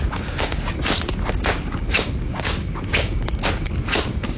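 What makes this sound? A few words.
percussion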